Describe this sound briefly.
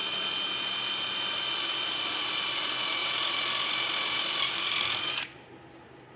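Cordless drill with a 7/64-inch bit drilling a pilot hole into a boat's gel-coated bulkhead.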